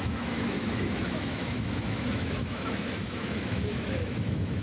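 Stormy weather on the microphone: a loud, steady rush of wind and rain with a deep rumble underneath.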